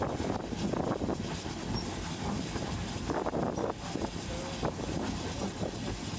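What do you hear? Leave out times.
Saddle-tank steam locomotive running along the track: a steady rumble and rattle of the moving train, with occasional clacks from the wheels on the rails.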